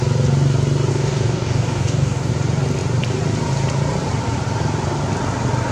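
A steady low engine hum, like a motor vehicle running nearby, with a couple of faint ticks about one and a half and two and a half seconds in.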